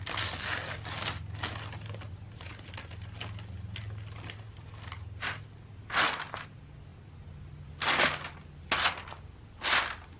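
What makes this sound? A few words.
paper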